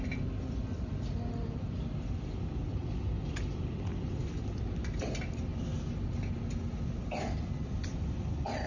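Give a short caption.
Indian ringneck parrot bathing in a shallow steel plate of water, splashing and flapping its wet wings.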